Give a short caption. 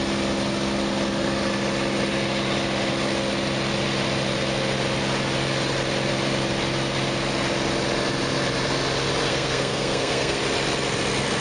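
Cabin noise of a light propeller aircraft in its climb just after takeoff: the engine and propeller make a loud, steady drone with several even low hums layered together.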